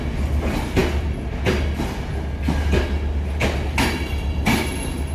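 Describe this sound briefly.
A vehicle ride.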